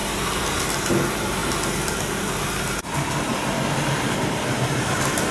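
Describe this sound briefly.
N-gauge model train with a TOMIX TM-14 power unit running on track.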